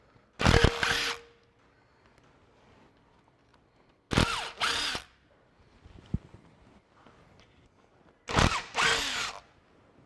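Makita cordless nut gun (impact driver) undoing bolts on an engine's timing cover, in three short bursts of hammering about a second long each.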